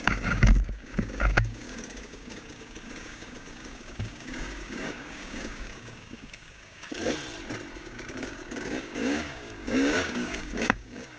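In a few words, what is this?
dirt bike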